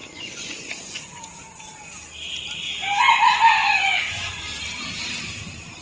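A rooster crows once, about two seconds in, for roughly two seconds, over a faint steady hiss.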